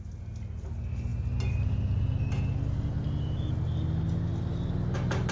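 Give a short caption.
A spatula clinking and scraping against a metal kadai as chicken in a thick gravy is stirred.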